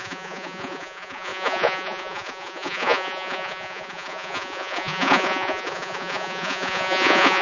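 Seawater washing in and out of a rocky tide pool, four surges of splashing water each swelling and ebbing away.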